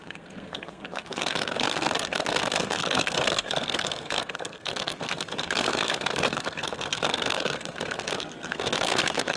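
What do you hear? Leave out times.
Specialized Stumpjumper mountain bike riding over a dirt trail, picked up by a camera mounted on its frame: tyre noise on dirt with frequent rattles and clicks of the bike.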